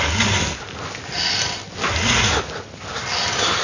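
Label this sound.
camera support rig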